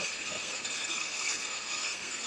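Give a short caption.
Table saw blade cutting through a sheet of Perspex (acrylic), a steady whirring hiss with a faint high whine.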